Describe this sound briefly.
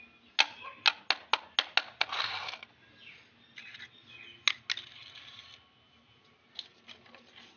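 Small hard-plastic toy kitchen pieces being set down and knocked together on a hard stone floor: sharp clicks.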